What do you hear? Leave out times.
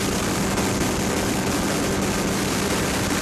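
Ultralight aircraft engine droning steadily in flight, under heavy wind rush on the microphone.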